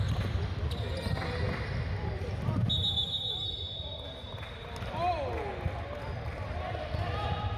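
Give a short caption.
Basketball game in a gym: a ball bouncing and sneakers on the hardwood court amid indistinct voices of players and spectators.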